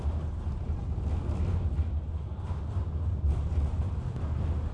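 KTM-19 tram running along the street, heard from inside the passenger cabin: a steady low rumble with road and running noise over it.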